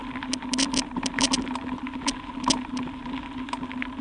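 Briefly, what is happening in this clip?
Bicycle rolling over a loose gravel track, picked up by a camera mounted on the bike: a steady hum with frequent clicks and rattles from the bumps and stones.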